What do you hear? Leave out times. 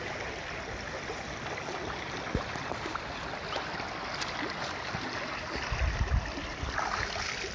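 Shallow river running over stones and riffles, a steady rushing of water.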